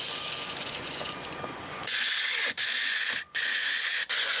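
Whole coffee beans rattling in the cup of a small electric blender. About two seconds in, the blender's motor starts grinding the beans with a loud, steady high-pitched whirr, cutting out briefly twice as it is pulsed.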